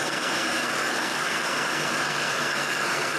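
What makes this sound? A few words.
water tap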